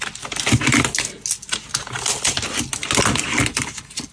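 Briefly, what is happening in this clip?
Irregular light clicks, taps and rustles of small objects being handled, with a few sharper knocks.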